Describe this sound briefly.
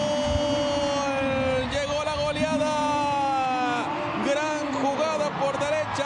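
A Spanish-language TV football commentator's goal call. A falling shout comes first.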